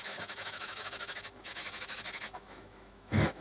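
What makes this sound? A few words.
spray can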